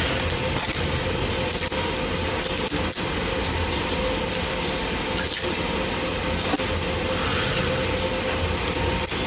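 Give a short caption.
Packing tape being peeled off a rolled, wrapped canvas, in scattered short rips and crinkles of the wrapping, over a faint steady hum.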